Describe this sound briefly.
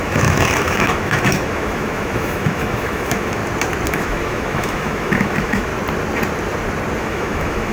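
Packing tape on a cardboard box being scored and slit with a small hand tool: scattered scratches and clicks.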